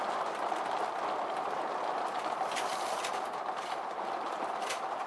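Heavy rain falling on an RV, heard from inside as a dense, steady, pretty loud hiss.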